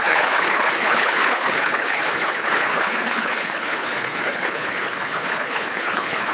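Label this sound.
applause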